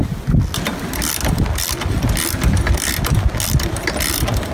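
A few light hammer taps on a boat's stainless steel gooseneck fitting, then a run of short rasping metal strokes, about two a second, as the gooseneck hardware is worked.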